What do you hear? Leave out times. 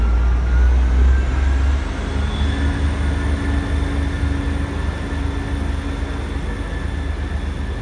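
Class 158 diesel multiple unit idling at the platform.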